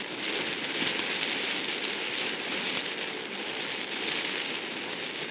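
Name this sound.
jet engine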